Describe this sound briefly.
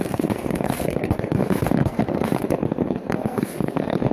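Dense New Year's Eve fireworks from many batteries and firecrackers going off at once: a continuous crackle of bangs and pops.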